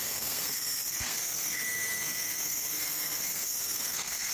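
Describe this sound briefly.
Pillar drill press motor starts and runs with a steady hum.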